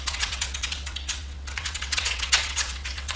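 Computer keyboard typing: quick, uneven keystrokes, faint, over a steady low hum.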